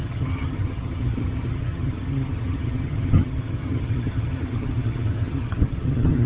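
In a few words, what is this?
hand tools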